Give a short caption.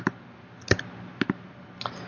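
A few separate sharp clicks of computer keyboard keys, about four, struck one at a time with pauses between them, as keyboard shortcuts are pressed.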